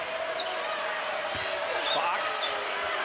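Basketball being dribbled on a hardwood court over a steady background of arena crowd noise.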